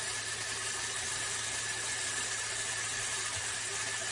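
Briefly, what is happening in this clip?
Steady hiss with a constant low hum and a faint high whine, unchanging throughout, with no clear splashing.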